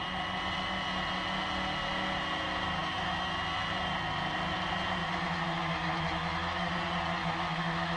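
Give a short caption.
Blade 350QX quadcopter's four electric motors and propellers whining steadily, heard up close from the onboard camera.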